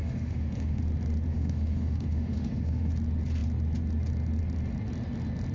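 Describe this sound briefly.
Steady low rumble of a Nozomi Shinkansen bullet train running at speed, heard inside the passenger cabin.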